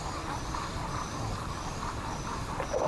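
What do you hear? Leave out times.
River ambience heard from a small boat on the water.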